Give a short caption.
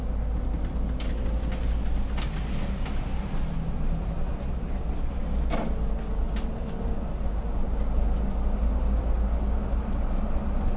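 Solaris Urbino 18 IV articulated city bus driving, heard from the driver's cab: a deep steady rumble with a faint whine that wavers in pitch, and scattered sharp clicks and rattles.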